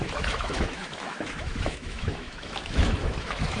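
Water splashing and sloshing as a snorkeler in a drysuit climbs down metal steps into the water, with a louder splash about three seconds in as he drops in. Wind noise sits on the microphone.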